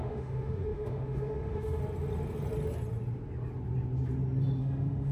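Road traffic, with a motor vehicle's engine running close by in a steady low hum.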